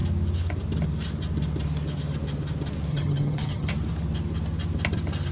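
Felt-tip marker writing capital letters on a sheet of paper: a run of short, faint strokes over a steady low hum.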